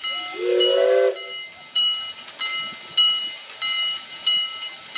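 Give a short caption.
Small live-steam locomotive blowing two short whistle blasts.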